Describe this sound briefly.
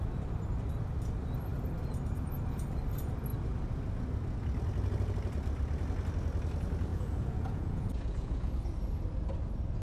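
Yamaha sport motorcycle riding slowly through city traffic: a steady low engine and road noise, mixed with the sound of the traffic around it.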